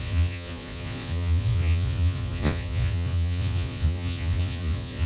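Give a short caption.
Chicken frying in a deep pot of oil, a steady sizzle, over a low hum.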